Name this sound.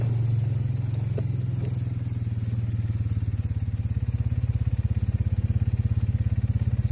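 ATV engine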